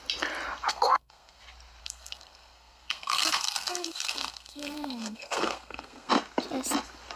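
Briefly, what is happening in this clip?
Close-miked ASMR eating sounds: crunchy bites and chewing in many short bursts, with some soft voice sounds among them.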